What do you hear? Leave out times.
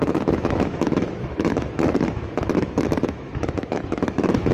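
Fireworks going off in a fast, continuous run of crackling and popping, with no pauses.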